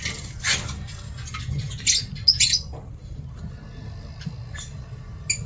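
Sun conures in a nest box making short raspy squeaks and a few thin chirps, over a steady low hum.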